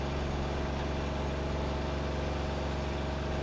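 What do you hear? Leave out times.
MAGNATRAC MH8500 track loader backhoe's engine running steadily while it drives a hydraulic post-hole auger boring into soil.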